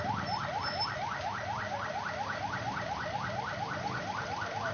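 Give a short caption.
Vehicle engines idling in street traffic.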